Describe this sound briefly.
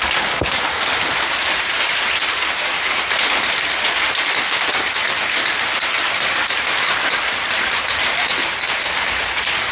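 Heavy stormy rain falling on pavement and road.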